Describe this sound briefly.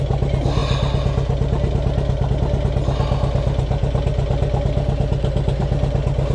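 Harley-Davidson Street Glide's V-twin engine idling steadily with an even, pulsing beat.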